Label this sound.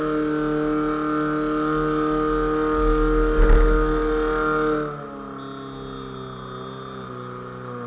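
fire pump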